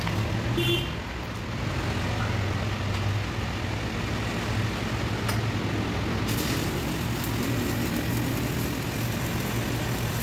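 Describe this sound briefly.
Stick (SMAW) welding arc crackling and hissing steadily as an E7018 rod is run overhead.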